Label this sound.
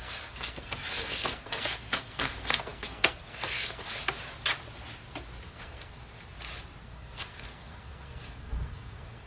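handling noise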